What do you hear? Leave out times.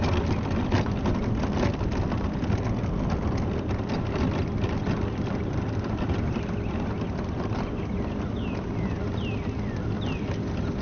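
Electric mobility scooter driving along a street: a steady motor hum, with the tyres and body rattling and clicking over cracked asphalt.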